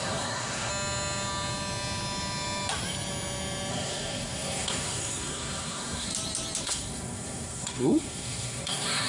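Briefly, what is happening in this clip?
Small DC gear motors of a Robotic Arm Edge whining as they run in turn.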